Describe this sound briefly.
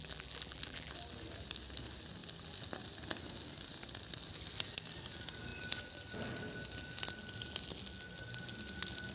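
Firewood fire crackling under fish grilling on it, a steady sizzling hiss broken by many sharp pops and snaps.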